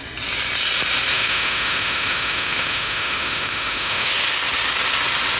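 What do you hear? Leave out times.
Bacon sizzling in a hot cast iron pan, a steady fat-spitting hiss.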